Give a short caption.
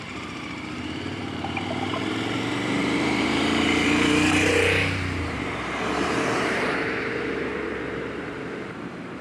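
A Scania lorry burning.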